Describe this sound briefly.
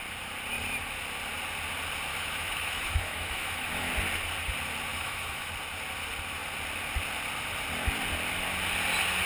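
Off-road motorcycle riding on a dirt trail, heard from a helmet-mounted camera: steady wind rush over the microphone with the bike running underneath, and a few sharp knocks from bumps in the trail.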